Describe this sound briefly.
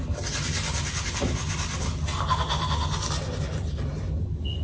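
Manual toothbrush scrubbing teeth in quick back-and-forth strokes.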